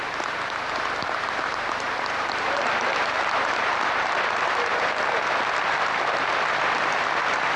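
Audience applause: many hands clapping at once, growing fuller and louder about two and a half seconds in and then holding steady.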